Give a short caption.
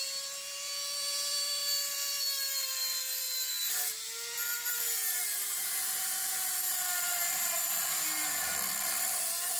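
A high-speed rotary tool cutting metal: a high-pitched whine that sags and recovers in pitch as the wheel bites, over a steady abrasive hiss.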